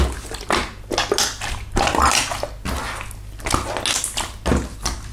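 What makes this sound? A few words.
slime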